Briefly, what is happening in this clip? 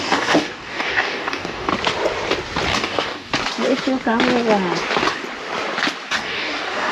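Footsteps of sandals on stone steps.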